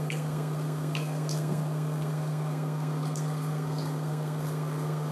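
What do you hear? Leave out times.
Dough rounds frying in hot sunflower oil, with irregular sizzling crackles and pops over a steady low hum.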